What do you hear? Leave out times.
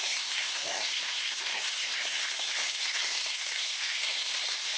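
Whole burbot frying in hot oil in a pan: a steady, loud sizzle thick with fine crackling.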